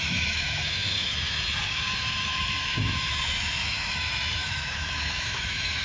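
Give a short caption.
Battery-powered Plarail toy monorail running along its plastic elevated track: a steady whir from its small motor.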